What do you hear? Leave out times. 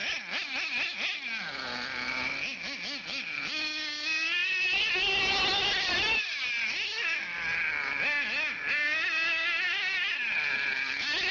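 Axial .28 two-stroke nitro engine of an HPI Savage X monster truck running hard, its pitch rising and falling as the throttle is worked.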